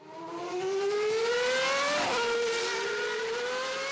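Racing car engine accelerating hard, fading in at the start: its pitch climbs steadily, drops sharply at a gear upshift a little past two seconds in, then climbs again through the next gear.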